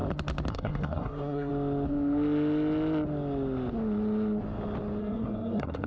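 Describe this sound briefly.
BMW M2 G87's S58 twin-turbo inline-six running through a TFL Italy catback exhaust with the valves open in Sport+. The engine note climbs and falls as the car accelerates, shifts and eases off, with several spells of rapid crackling.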